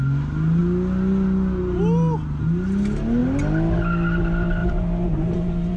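Toyota A90 Supra's engine heard from inside the cabin, revving, dipping and then climbing to a high held pitch, with tyres squealing as in a burnout.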